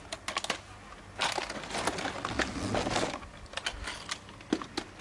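Plastic clicks and knocks as the octagonal filter housing of a hose-driven automatic pool vacuum is fitted back on and its clips snapped shut. One sharp snap comes about one and a half seconds in, then a run of small rattling clicks.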